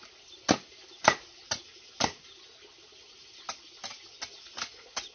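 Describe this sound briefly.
Hooked knife chopping down the side of a raw cassava root to strip the peel, striking the tuber and the wooden board beneath.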